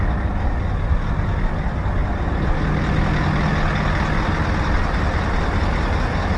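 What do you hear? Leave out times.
Diesel engine of a Tadano ATF 180G-5 all-terrain crane running steadily, a loud low rumble with an even hum.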